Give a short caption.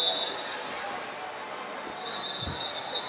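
Busy wrestling-arena sound: high referee whistle blasts several times.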